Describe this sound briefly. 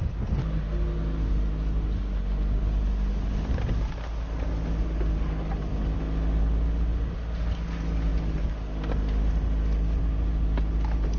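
VW California camper van driving: a steady low engine rumble with a few steady hum tones and wind noise on the microphone, plus scattered faint knocks.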